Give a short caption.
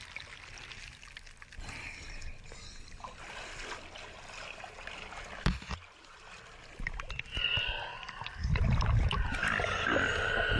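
Remora Solo rotary hull-cleaning brush running against a boat hull, heard underwater.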